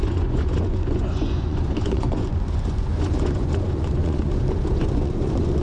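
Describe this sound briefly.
Wind rushing over the microphone of a camera on a bicycle being raced hard, with the bike rattling and clicking over rough ground.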